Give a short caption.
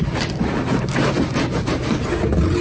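Cardboard scraping and rubbing as a boxed helmet is slid out of a cardboard shipping carton, with scattered light knocks and taps.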